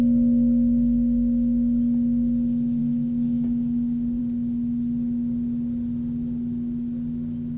Ath, Belgique - Ostiches bell
The bell of the beautiful Ostiches village. This bell is a poor quality.